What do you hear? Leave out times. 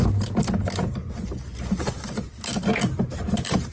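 Hands working at the fuel filter's fittings in a car engine bay: scattered clicks, knocks and scrapes of plastic and metal parts being handled.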